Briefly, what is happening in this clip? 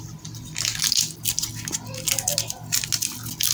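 A seasoning cube being unwrapped and crumbled by hand.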